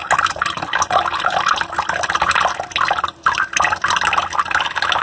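Thin stream of tap water from a kitchen faucet splashing and dripping into a stainless steel sink, the splashes broken up irregularly as a cat drinks from the stream. The water sound drops out briefly a little over three seconds in.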